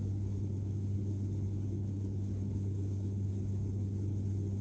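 Cabin drone of an ATR 72-600 turboprop, its engine and six-blade propeller heard through the fuselage as the plane climbs. It is a loud, steady deep hum with a second steady tone above it.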